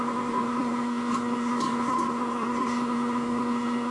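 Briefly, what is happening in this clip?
Steady buzzing hum from the speaker of a 1960s Canadian Marconi portable vacuum-tube TV, several steady tones sounding together, a lot of hum.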